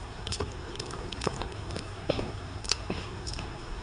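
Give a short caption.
Two children biting and chewing fried chicken close to clip-on microphones, with many small sharp crunches and clicks scattered throughout. A steady low hum runs underneath.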